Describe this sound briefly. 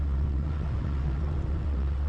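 The motor of a small open boat running steadily while the boat is underway, with water rushing along the hull. A steady low hum sits under an even rush of noise.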